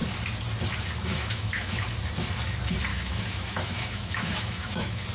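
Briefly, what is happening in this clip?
Chopped chicken being mixed by a plastic-gloved hand in its marinade in a ceramic bowl: a steady wet rustling with many small irregular clicks.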